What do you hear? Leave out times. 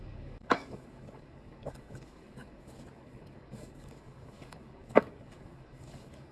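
Hands mixing sliced vegetables into gram flour in a bowl.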